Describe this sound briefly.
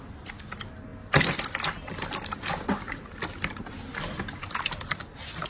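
Clear slime being pressed and squeezed by hand, giving sticky clicks and crackling pops over a steady hiss.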